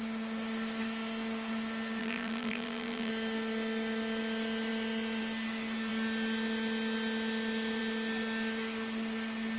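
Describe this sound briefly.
Homemade CNC router's spindle motor running at a steady pitch with a constant hum, its bit milling a block of carving wax.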